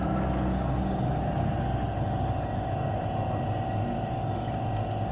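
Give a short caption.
A steady machine drone with a constant mid-pitched whine and a low rumble underneath.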